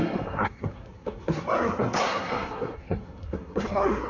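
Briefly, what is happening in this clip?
Repeated sharp knocks and thuds from fast bowling practice in cricket nets, as balls are delivered and strike pitch, bat and netting. Voices call out in several short stretches between them.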